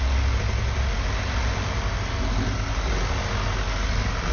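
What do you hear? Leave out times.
Electric hand mixer running steadily, its beaters whisking batter in a stainless steel bowl.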